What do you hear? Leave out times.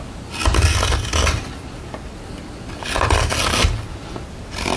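Hook knife slicing shavings out of the bowl of a green walnut ladle.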